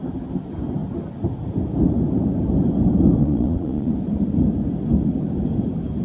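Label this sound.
thunder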